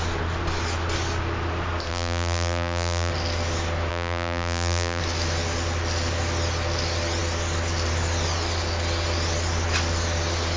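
Aerosol can of 2K black base coat hissing as it is sprayed onto motorcycle fairings in short passes, with brief breaks where the nozzle is let off. This is a light first coat. A steady low hum runs underneath.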